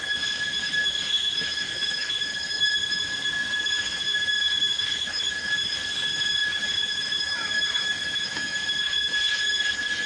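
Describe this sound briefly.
Steady high-pitched insect drone, typical of cicadas in tropical forest.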